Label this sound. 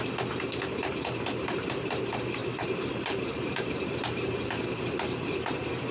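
hand clapping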